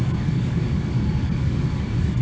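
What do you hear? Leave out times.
Steady low rumble of a jet airliner's engines and airflow heard inside the passenger cabin in flight.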